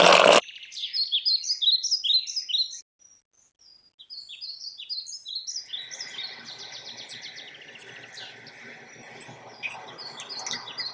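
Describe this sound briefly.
Small birds chirping throughout.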